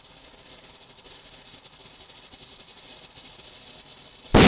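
Homemade strobe firecracker burning with a steady hissing crackle, then about four and a half seconds in a sudden loud bang as the charge goes off, echoing as it dies away.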